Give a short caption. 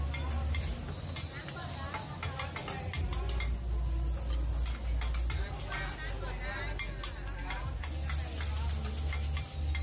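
Metal spatulas scraping and clinking on a large flat griddle in quick, irregular strokes while green-mussel omelettes (hoy tod) sizzle in oil. A steady low hum runs underneath.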